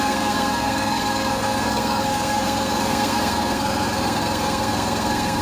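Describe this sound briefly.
Hotpoint WMFUG 942 washing machine running with a steady, even hum.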